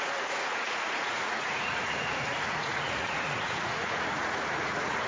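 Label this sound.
crowd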